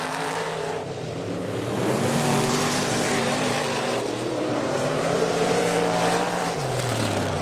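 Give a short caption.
Several dirt-track figure-8 race car engines running hard on the track. Their pitch climbs and falls as the cars accelerate and lift, with a few sharp downward swoops as cars go by.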